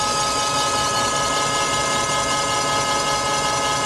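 Milling machine with a boring tool cutting out the original cylinder of a Subaru EJ257 block: a steady machining whine, several high tones held over a continuous hiss.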